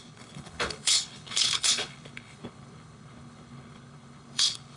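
Sharp metallic clicks of a SIG Sauer P226's action being dry-fired in single action: the hammer falling and the trigger resetting. There is a loud click at the start, a quick group of three about a second in, and another loud click near the end.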